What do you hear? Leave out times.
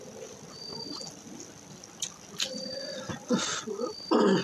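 Fingers mixing and scooping rice on a steel plate, with small clicks and scrapes, and eating sounds.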